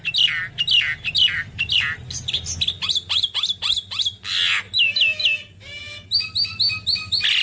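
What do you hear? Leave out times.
Javan myna (jalak kebo) calling: a varied run of sharp whistles, squawks and fast chattering notes.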